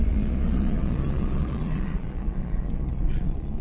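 Steady engine and road noise inside a moving car's cabin, its low engine note dropping a little about halfway through.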